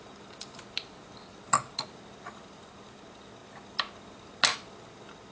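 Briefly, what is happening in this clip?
Plastic LEGO pieces clicking and clattering on a tabletop as they are picked up, set down and fitted together.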